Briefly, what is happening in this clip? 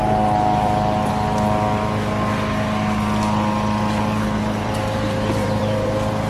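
An engine running steadily at an unchanging pitch, a continuous drone.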